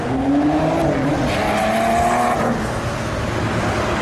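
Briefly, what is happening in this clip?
Porsche 911 Turbo's flat-six engine accelerating hard.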